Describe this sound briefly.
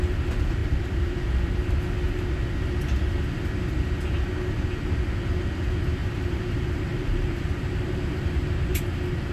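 Inside the cabin of a Boeing 787-8 taxiing, its GE engines at low power.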